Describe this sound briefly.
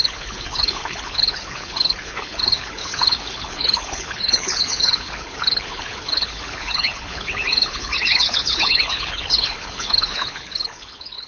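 Forest birds calling.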